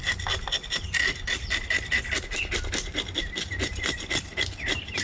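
Scales being scraped off a mullet in quick, rasping strokes, several a second, working from tail toward head.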